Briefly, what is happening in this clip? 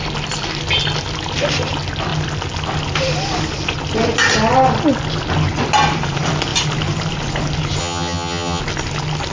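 Thick paneer gravy simmering and bubbling in a kadai.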